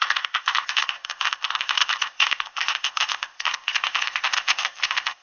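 Typing on a computer keyboard: rapid runs of sharp key clicks in short bursts with brief pauses, stopping abruptly near the end.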